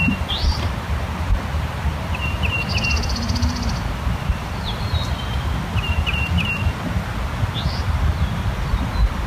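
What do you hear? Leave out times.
Several songbirds singing in open country.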